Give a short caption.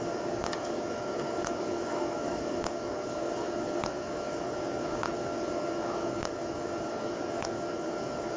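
Tenya TIG250PC welder in cold-TIG mode firing automatic arc pulses.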